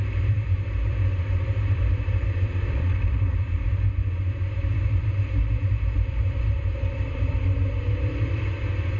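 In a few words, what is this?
car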